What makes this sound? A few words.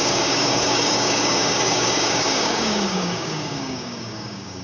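vacuum cleaner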